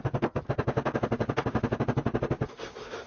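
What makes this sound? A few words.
sand rammer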